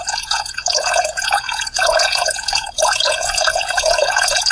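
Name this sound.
urine stream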